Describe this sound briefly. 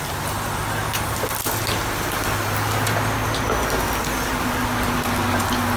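Hot oil sizzling softly in a nonstick wok while a wooden spatula scrapes and taps against the pan, lifting out pan-fried pieces of meatball, with scattered sharp clicks.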